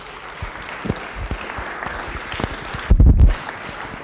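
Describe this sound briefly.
Audience applauding, a steady patter of many hands clapping.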